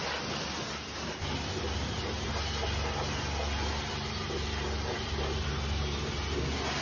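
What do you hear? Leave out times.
High-pressure car-wash lance spraying water over a car's foam-covered body: a loud, steady hiss with a low hum underneath.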